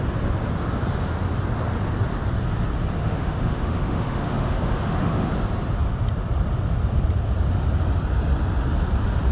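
Steady rumbling noise of wind and surf on the microphone, with two faint light clicks about a second apart past the middle.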